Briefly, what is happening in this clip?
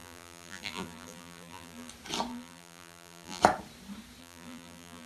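A metal fork clicking and scraping in a bowl of salad, several times.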